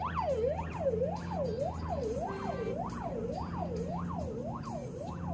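Police siren yelping, its pitch sweeping sharply up and down about twice a second, over a low steady hum.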